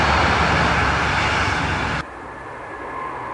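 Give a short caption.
DB class 218 diesel-hydraulic locomotive hauling a train of double-deck coaches.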